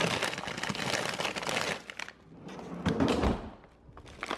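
Plastic bag of frozen biscuits crinkling and rustling as it is handled among other frozen packages, in three bouts of crackling with short pauses between.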